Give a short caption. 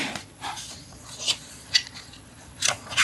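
Paper pages of a small printed manual being handled and flipped, rustling and crackling in irregular bursts, with light taps and scrapes as the cardboard box is handled.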